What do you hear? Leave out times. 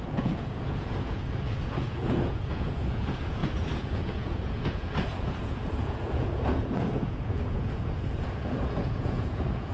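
A train running along the track.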